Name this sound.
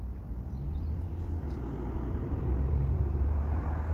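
vehicle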